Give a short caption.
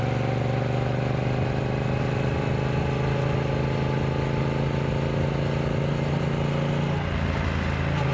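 Triumph Speed Twin 900's parallel-twin engine running under way with the motorcycle being ridden. Its note climbs steadily and breaks and drops back briefly a few times.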